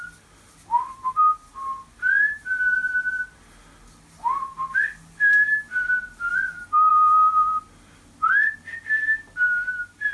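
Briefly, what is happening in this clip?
A person whistling a tune in short phrases of quick, gliding notes, with brief pauses between the phrases.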